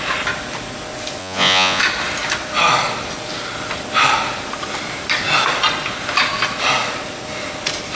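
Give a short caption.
A man breathing hard under exertion during a high-rep dumbbell set.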